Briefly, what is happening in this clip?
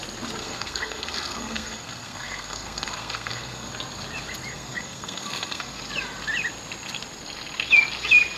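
Ducklings peeping.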